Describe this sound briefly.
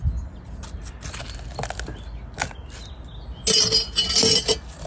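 Kitchenware being handled: scattered light clinks and knocks.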